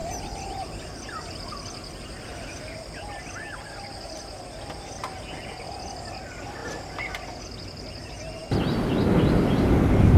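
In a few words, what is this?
bird ambience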